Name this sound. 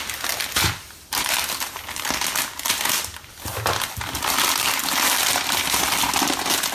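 plastic bag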